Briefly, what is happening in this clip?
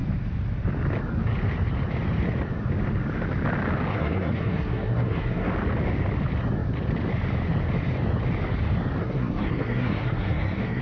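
Steady wind rush buffeting the microphone of a motorcycle-mounted camera while riding, with the motorcycle's engine running underneath.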